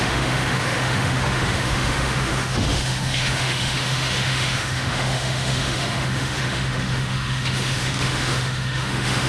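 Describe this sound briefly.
Kitchen tap running steadily onto a wooden cutting board and fish, over a steady low hum.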